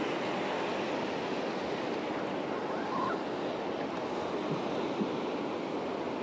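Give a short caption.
Surf breaking and washing up onto a sandy beach, a steady rush of waves.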